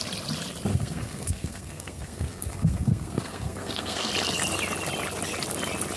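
Fish-and-greens curry boiling hard in a metal kadai, bubbling steadily. A few low plops about a half and two and a half seconds in as fried fish pieces are dropped into the boiling gravy.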